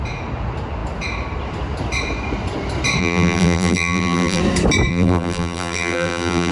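Amtrak Pacific Surfliner bi-level train pulling into the station cab car first, its bell ringing about twice a second. The rumble of the cars and wheel and brake noise grow loud from about two and a half seconds in as the train rolls past.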